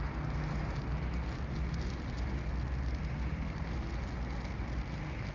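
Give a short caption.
Fire burning in a metal barrel heaped with green leafy branches: a steady rushing hiss with scattered faint crackles, over a low rumble.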